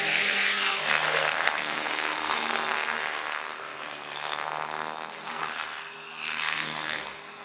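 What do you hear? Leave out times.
Electric RC helicopter (a stretched Protos, Scorpion motor) in flight: a steady motor and gear whine with main-rotor blade noise.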